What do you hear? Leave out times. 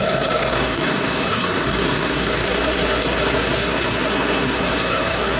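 Small gas engine of a SplitFire log splitter running steadily.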